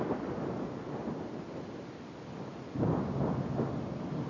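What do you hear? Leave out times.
Thunder from a severe thunderstorm squall line.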